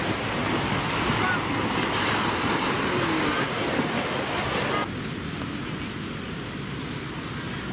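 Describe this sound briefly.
Beach ambience: a steady rush of wind and surf with faint distant voices.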